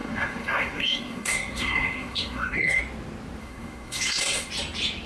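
Budgerigar calling in a run of short chirps and squawks, mixed with a few light clicks. The loudest call comes a little past the middle.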